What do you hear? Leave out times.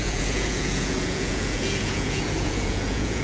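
Steady road traffic noise from cars and buses passing close by, a continuous rumble and hiss of engines and tyres.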